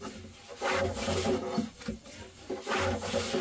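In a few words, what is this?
rubbing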